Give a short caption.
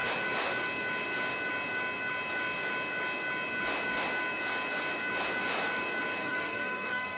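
Union Pacific autorack freight cars rolling past, their wheels clicking irregularly over the rail joints, with a steady high-pitched ringing tone above the rumble.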